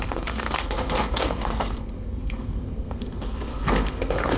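Plastic snack bag crinkling as it is handled: a run of crisp crackles, a short lull, then another burst of crinkling a little over three and a half seconds in.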